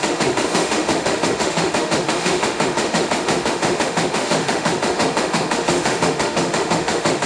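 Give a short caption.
CNY E900 portable computerized embroidery machine stitching a design.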